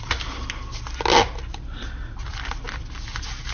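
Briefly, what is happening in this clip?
Rustling and scattered light clicks and knocks as small items are handled and packed into a pouch, with one more distinct knock a little after the midpoint.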